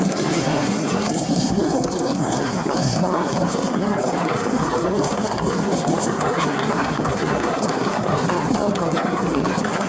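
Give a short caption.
Robinson R44 Raven II helicopter running on the ground, its six-cylinder Lycoming piston engine going and its main and tail rotors turning, with a steady, unchanging noise.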